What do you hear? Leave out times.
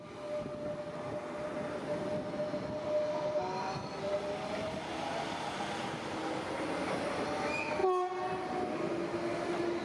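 Electric commuter train moving past along the platform.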